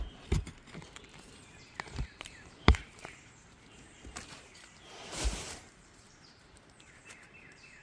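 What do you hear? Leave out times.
Small hand hoe digging into forest soil and leaf litter: scattered scrapes and knocks.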